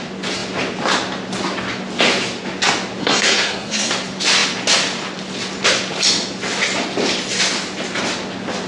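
Irregular footsteps, scuffs and light knocks on a shop floor, roughly one or two a second, over a steady low hum.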